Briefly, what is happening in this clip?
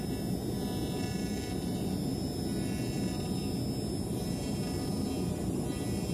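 Laguna iQ CNC router running steadily, its spindle whining as a 60-degree V-bit carves grooves in wood at 100 inches per minute.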